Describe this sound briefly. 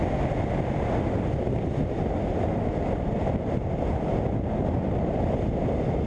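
Steady wind rush on the microphone from a BMW F800GS motorcycle riding at speed, with the bike's engine running underneath.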